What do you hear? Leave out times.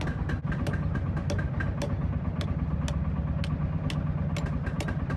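Hand hammer striking a steel sickle blade on an anvil, many sharp blows at an uneven pace, over a steady motor drone.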